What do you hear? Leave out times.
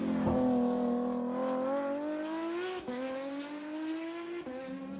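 Porsche 992 GT3 RS's naturally aspirated flat-six, through an R1 Motorsport RSR exhaust, accelerating hard again and again. The revs climb and drop sharply at each upshift, with short sharp cracks at several of the shifts.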